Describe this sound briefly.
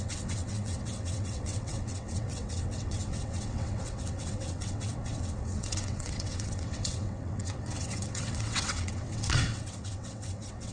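Fish fillets being handled and seasoned in a glass dish: rapid faint ticking and rustling over a steady low hum.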